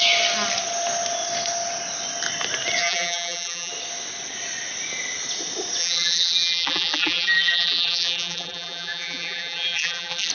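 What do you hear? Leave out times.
Woodland ambience: birds chirping now and then over a steady high-pitched hiss.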